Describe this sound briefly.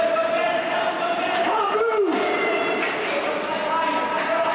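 Hockey sticks and puck knocking sharply a couple of times.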